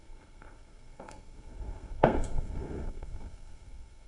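A beer can and glass being handled on a table: a few small clicks, then a sharp knock about two seconds in as the can is set down, with soft handling noise around it.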